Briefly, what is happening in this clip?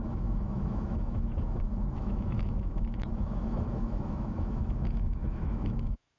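Steady low road-and-engine rumble of a car driving at highway speed, picked up by a dashcam, with a few faint ticks.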